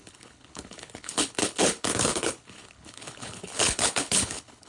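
Crinkly white packaging crumpled and rustled by hand during unwrapping, in two bouts of loud crackling: about one and a half seconds in, and again from about four seconds in.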